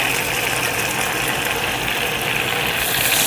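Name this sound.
melting butter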